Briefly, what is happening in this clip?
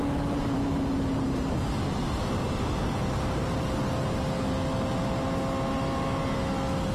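A 2023 BMW S1000RR's inline-four engine, fitted with the BTMOTO Stage 2 tune and velocity stacks, running steadily while riding along.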